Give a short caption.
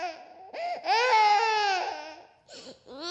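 A baby crying: high wavering wails in several bouts with short gaps between them.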